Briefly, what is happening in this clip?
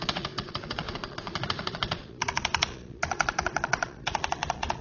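Typing on a Varmilo Manilo 65% mechanical keyboard, stock and unmodified, with Gateron G Pro 2.0 Silver linear switches, double-shot ABS keycaps and Typecool sound dampening.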